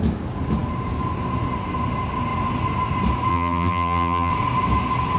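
Sydney Trains Waratah double-deck electric train pulling into the platform and slowing, running with a low rumble. Over it is a steady high whine that grows louder.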